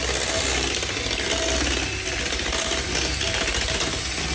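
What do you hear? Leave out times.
Handheld electric mixer running steadily, its twin beaters whipping sweetened cream in a glass bowl, with a fast mechanical rattle.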